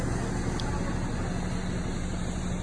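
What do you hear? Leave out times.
Steady low rumble with a constant hum aboard the cruise ship Navigator of the Seas as she steams out to sea.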